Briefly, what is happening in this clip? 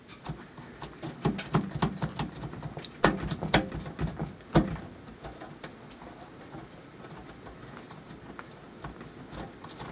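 Pliers clicking and scraping against metal as they turn the nuts off banana jacks mounted in a metal chassis panel.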